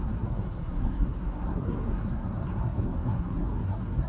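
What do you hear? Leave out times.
Steady road noise inside the cabin of a Honda Fit cruising at expressway speed on a rain-soaked road: tyres running through water, with the engine underneath.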